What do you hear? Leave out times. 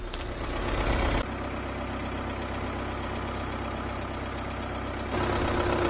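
A car tyre slowly rolling onto and crushing hard plastic objects, among them an ASUS flat-panel gaming monitor.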